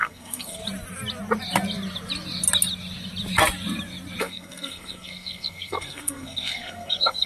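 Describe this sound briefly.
Domestic chickens clucking on and off, with scattered short bird chirps.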